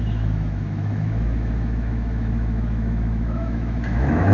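Maserati GranTurismo V8 with an aftermarket Tubi exhaust idling steadily while stationary. Near the end it revs up in a short rising blip, growing much louder.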